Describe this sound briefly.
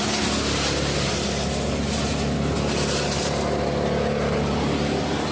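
Police car driving, with a steady engine hum and road noise.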